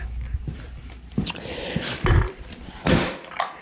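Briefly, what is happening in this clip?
A faint low hum.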